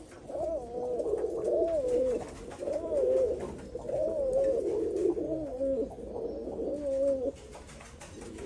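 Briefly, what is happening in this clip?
Domestic high-flyer pigeons cooing in a loft: repeated low, rolling coos in long bouts.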